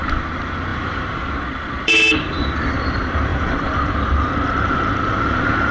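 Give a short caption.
Motorcycle riding through busy town traffic.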